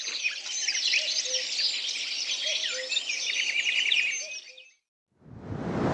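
Birdsong from several birds, with many quick chirps and trills, fading out about four and a half seconds in. After a short gap, a louder rushing of wind on the microphone with coastal surf comes in.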